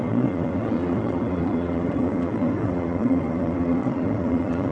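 Steady drone of building machinery in a plant room, an even noise with a constant low hum running through it, and a few faint clicks.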